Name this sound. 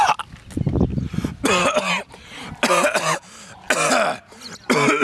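cough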